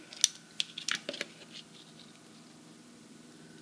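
Handling noise as a plastic battery box and alligator-clip leads are picked up and connected to power a small circuit: a handful of short sharp clicks and scrapes in the first second and a half, then only a faint steady hum.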